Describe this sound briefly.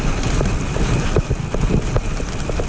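Mountain bike tyres rolling over loose gravel and dirt, with wind rumbling on the action camera's microphone and a few brief rattles of the bike over bumps.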